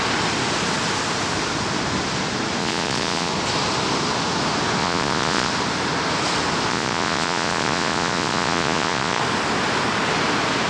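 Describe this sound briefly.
Ocean surf: a steady, even rush of small waves breaking and white water washing.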